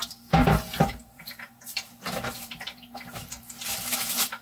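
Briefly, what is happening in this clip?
Water running from a tap in two long spells.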